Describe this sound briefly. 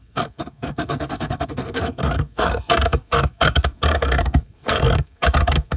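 Black marker drawing on paper.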